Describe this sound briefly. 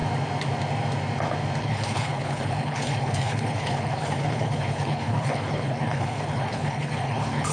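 Steady low machine hum, like a running motor, holding level throughout. Scattered light clicks and taps from hands handling food and wrappers on the counter.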